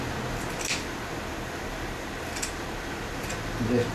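Scissors snipping through sequined fabric while trimming its glued edge: one clear, sharp snip about a second in, then a couple of fainter snips.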